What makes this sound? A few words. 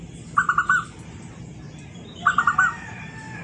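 dove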